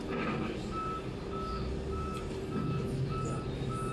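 A vehicle's reversing alarm beeping steadily at one pitch, a little under two beeps a second, over a low engine rumble. There is a brief louder noise about half a second in.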